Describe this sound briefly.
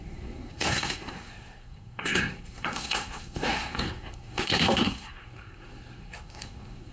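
Scattered clicks, taps and rattles of a floor fan's wire grille and its small fittings being handled during assembly.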